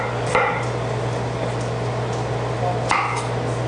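Chef's knife slicing fresh ginger on a wooden cutting board: two sharp knocks of the blade on the board in the first half second, a pause, then one more knife stroke about three seconds in.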